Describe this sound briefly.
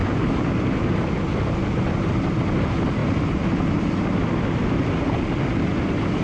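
Boat motor running steadily at wide-open throttle while the hull planes across open water, with heavy wind noise on the microphone.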